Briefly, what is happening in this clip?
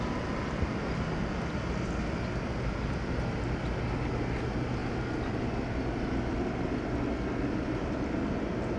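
City street traffic noise.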